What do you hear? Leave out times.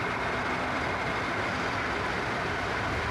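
Diesel locomotive engine running steadily as it hauls a slow engineering train, getting gradually louder as it comes closer.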